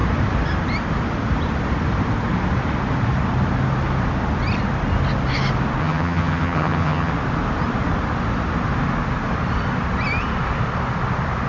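Wind buffeting the microphone in a steady low rumble, with a few short, faint bird calls scattered through it and a slightly louder call near the end.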